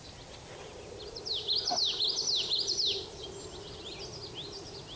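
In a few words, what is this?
songbird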